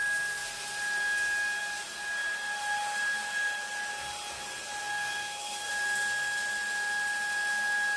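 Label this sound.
vacuum cleaner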